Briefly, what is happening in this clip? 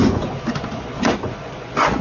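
Plastic inner trim panel of a hatchback tailgate being handled and pressed into place by hand.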